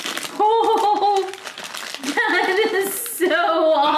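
Crinkling of a foil blind-bag wrapper being pulled open, in the first half-second, then a person's voice making wordless vocal sounds through the rest, with a brief rustle about three seconds in.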